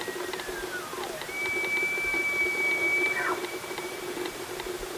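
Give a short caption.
Bull elk bugling.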